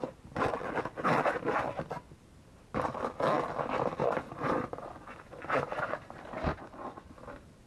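Hunter gloss black rubber wellington boot being flexed and rubbed by hand, its rubber squeaking and scraping in two spells, the second longer.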